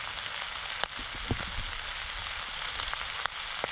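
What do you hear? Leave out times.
Pork curry frying in oil in a pan, with chilli powder just added: a steady sizzle with scattered small pops.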